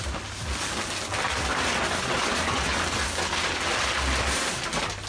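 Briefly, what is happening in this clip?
Nylon fabric of a pop-up tent rustling and crinkling in irregular swells as it is handled.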